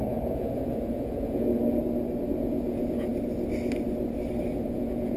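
A steady low mechanical whirring hum, with a few faint clicks from thin wires being handled.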